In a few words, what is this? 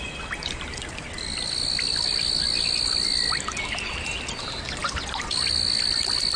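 frog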